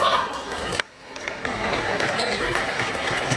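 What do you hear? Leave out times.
Table tennis balls clicking off bats and table in quick rallies, with short breaks between points, over a steady hubbub of voices and balls from other tables in a large hall.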